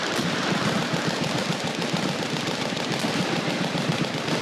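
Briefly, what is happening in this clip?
Many machine guns firing at once, a loud, continuous, overlapping rattle of automatic bursts.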